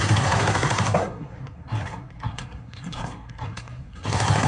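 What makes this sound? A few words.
sewing machine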